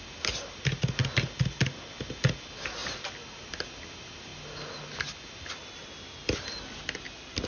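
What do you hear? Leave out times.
Typing on a computer keyboard.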